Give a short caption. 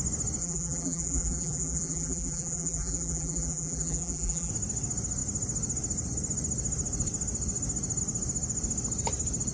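Steady, high-pitched chorus of insects that never lets up, over a low, even rumble.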